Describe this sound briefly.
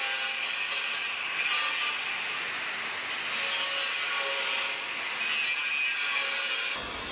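Angle grinder grinding steel: a harsh, hissing rasp with a faint whine that rises and falls in loudness.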